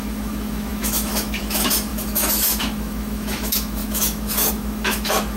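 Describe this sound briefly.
A spoon clinking and scraping against the stainless steel inner pot of an Instant Pot while stirring thick soup, with a scatter of short knocks.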